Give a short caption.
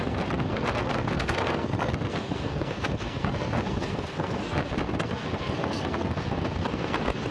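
Wind buffeting the microphone at an open window of a moving train, over the train's running noise: a loud, continuous rush with constant crackle.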